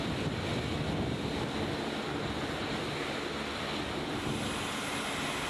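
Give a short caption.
Turboprop engines of a military transport aircraft running on the ground with their propellers turning: a loud, steady engine and propeller noise that starts abruptly.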